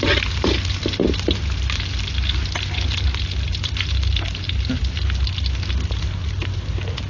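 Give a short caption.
Chicken and lemongrass sizzling in oil in a wok, with a metal spoon clinking and scraping against the wok as it is stirred.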